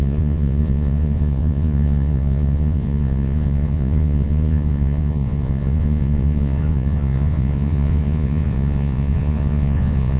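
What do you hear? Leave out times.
Diesel engines of the fast passenger ferry MV Dumai Line 1 running as it gets under way, a steady low drone.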